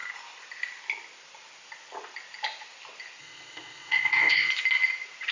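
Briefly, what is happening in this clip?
A drink sipped and swallowed from a glass.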